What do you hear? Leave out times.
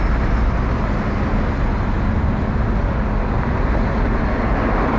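City street traffic.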